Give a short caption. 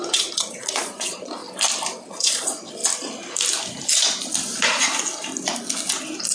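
Close-up eating sounds from two people eating fried chicken and spaghetti: chewing with many short crunches and wet mouth noises.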